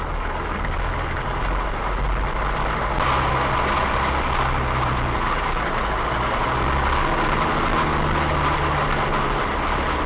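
A 4x4's engine running at low revs as it crawls along a rutted, muddy lane, heard from inside the cab; the engine note shifts up and down every second or two as the revs change. A rushing noise grows louder about two and a half seconds in.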